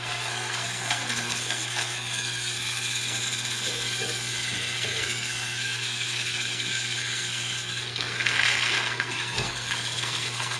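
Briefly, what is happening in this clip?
Battery-powered Thomas the Tank Engine toy train running on plastic track, its small motor and gears whirring steadily.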